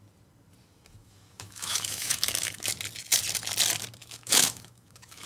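Trading-card pack wrapper being torn open and crinkled by hand, starting about one and a half seconds in, then two short sharp crinkles.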